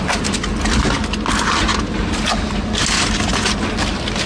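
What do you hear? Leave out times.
Iced-coffee bottles being stocked onto the shelves of a store drinks cooler: irregular knocks, clicks and scrapes as they are set down and slid into place, over a steady low hum.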